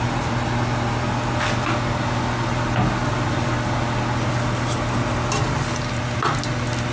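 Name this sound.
pressure cooker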